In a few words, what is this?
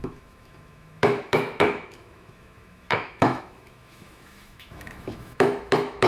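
chisel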